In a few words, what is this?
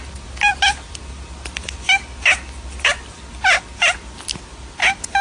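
cat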